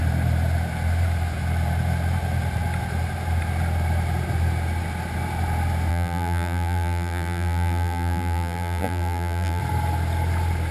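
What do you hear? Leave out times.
Muffled underwater sound heard through a GoPro's waterproof housing inside a crab pot on the sea floor: a steady low hum.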